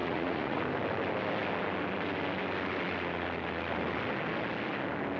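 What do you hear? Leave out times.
Propeller fighter planes' piston engines droning, several pitches sliding slowly up and down as the planes dive and pass, heard through an old film soundtrack with no high treble.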